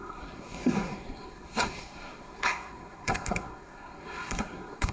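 Computer mouse and keyboard clicks as a value is typed into a software field: scattered sharp clicks about a second apart, with a quick run of clicks near the end.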